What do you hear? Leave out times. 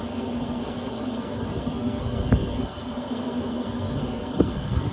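Trane condenser unit's new condenser fan motor running on a test run, the fan blade moving air in a steady whoosh over a steady low hum. A few brief knocks sound along the way.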